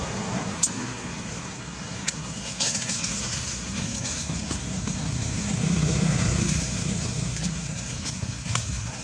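Low motor vehicle engine hum, swelling to its loudest about five and a half seconds in and then easing off, with scattered sharp crackles.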